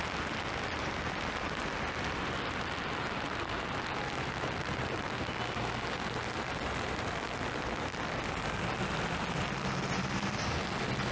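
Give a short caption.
Steady rain falling on wet pavement, an even hiss.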